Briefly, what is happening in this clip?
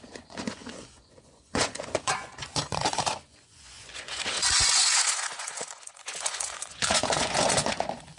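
A plastic tub and lid being handled and dry cat kibble tipped and rattled out of the tub.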